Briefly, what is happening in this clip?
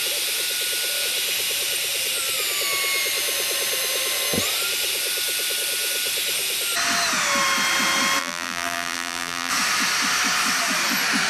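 Magnetic drill with an annular cutter boring through steel plate.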